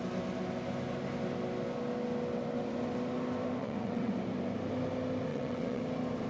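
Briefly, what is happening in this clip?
John Deere self-propelled forage harvester chopping standing corn under load.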